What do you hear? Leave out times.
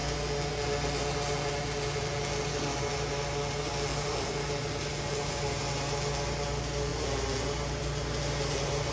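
Robotic arc-welding torch welding a clamped plate: a steady arc hiss and buzz over a steady machine hum.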